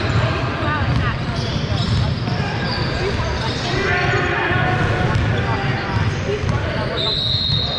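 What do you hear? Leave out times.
Basketballs bouncing on a hardwood court in a large echoing gym, under steady indistinct chatter, with a few short high squeaks.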